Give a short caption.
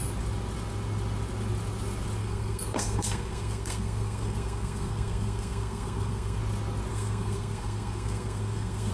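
Steady low hum.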